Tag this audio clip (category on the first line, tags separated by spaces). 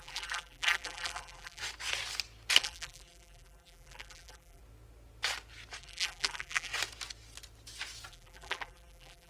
Sound effects > Objects / House appliances
cut paper scissor stationary tear